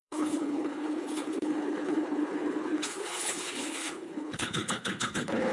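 Workshop machine sounds cut together: a steady motor hum, then about a second of rapid, sharp crackling from arc welding, then a drill press motor running steadily as its bit drills through thin metal plate.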